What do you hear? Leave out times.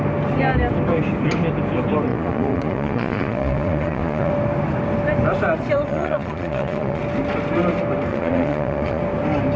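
Steady background hum of equipment in a large hall, with a constant high tone running through it, and faint, indistinct voices now and then.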